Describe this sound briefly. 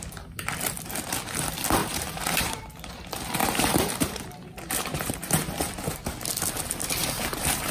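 Plastic packaging crinkling and tearing as a parcel wrapped in clear plastic film and a black plastic bag is cut and pulled open with scissors. The rustling runs on continuously, with sharp clicks scattered through it.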